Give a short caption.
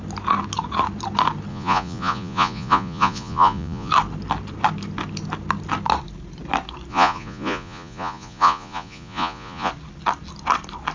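Chewing a mouthful of white chalk, close to the microphone.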